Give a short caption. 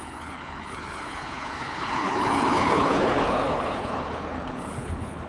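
A car approaches and drives past close by.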